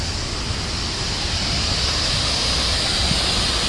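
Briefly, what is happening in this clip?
Waterfall rushing.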